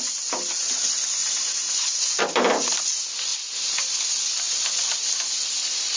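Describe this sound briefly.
A steady hiss from the opened compressor head joint of a water-logged refrigeration compressor.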